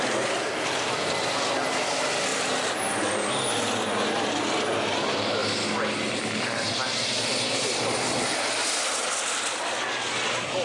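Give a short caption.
Diesel engines of racing trucks running hard as the trucks pass along the circuit, their pitch stepping up and down. A high whistle sits over them and dips briefly several times.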